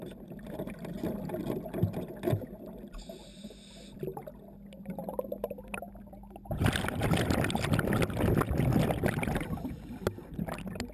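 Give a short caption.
Underwater scuba breathing.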